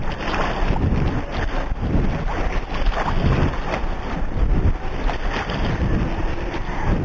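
Loud wind buffeting the microphone: a dense, irregular rumble that swells and drops throughout.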